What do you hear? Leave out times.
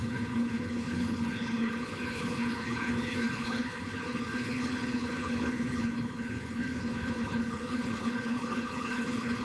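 Double-stack intermodal freight cars rolling past at speed, a steady rumble of wheels on rail with continuous steady tones held over it throughout.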